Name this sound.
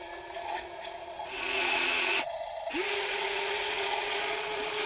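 RC excavator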